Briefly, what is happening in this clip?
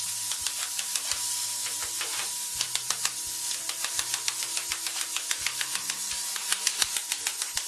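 Freshly set hot steel buggy tire hissing and sizzling as it is cooled with water, the steam hiss steady.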